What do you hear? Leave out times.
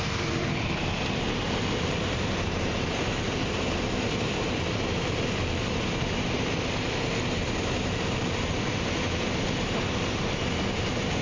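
Claas Lexion 595 combine running steadily under load while harvesting corn and unloading on the go, heard from inside the cab as a loud, even machine noise with a faint steady hum.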